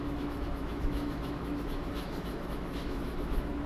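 Chalk writing on a chalkboard: a string of short scratchy strokes as letters are written by hand, over a steady low hum.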